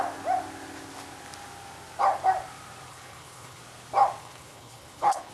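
A dog barking in short, irregular barks: three quick barks at the start, a pair about two seconds in, then two single barks near the end.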